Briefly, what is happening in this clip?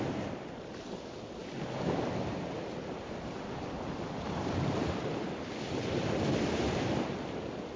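Ocean surf.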